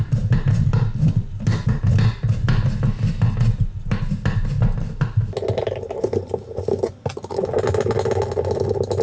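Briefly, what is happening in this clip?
Screwdriver backing the screws out of a 60 mm fan on an aluminium Socket A CPU heatsink, with clicks and rattles as the plastic fan frame and heatsink are handled.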